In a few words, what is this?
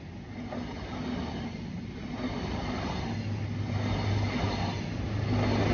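train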